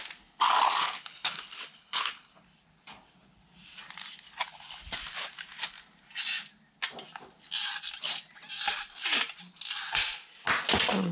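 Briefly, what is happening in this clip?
Galvanized sheet-metal duct pieces being handled, with irregular clanks, rattles and scrapes of thin metal over a faint steady low hum.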